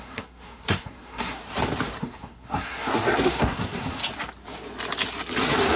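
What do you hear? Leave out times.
Cardboard boxes and supplies being handled and packed: irregular scraping and rustling with a few sharp knocks.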